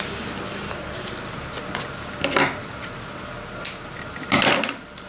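Sewing scissors snipping off a thread end close to the fabric, one short, sharp snip near the end, after a few faint clicks and rustles of handling.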